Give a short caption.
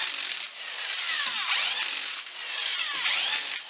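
Impact wrench spinning lug nuts onto an ATV's rear wheel: a loud, continuous whirring hiss whose pitch swoops down and back up several times.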